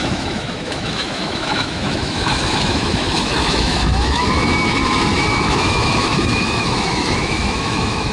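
Water rushing and sloshing as a small boat powered by a Momentum M10 electric outboard runs past at speed, growing louder toward the middle. About halfway, a thin electric motor whine rises in pitch and then holds steady.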